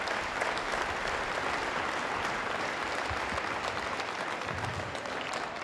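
Crowd applauding steadily, easing off near the end.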